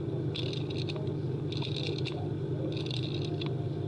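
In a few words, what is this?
clockwork toy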